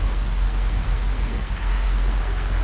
Train Passing By Medium Speed L to R Night Amb
Multiple takes of a train passing by.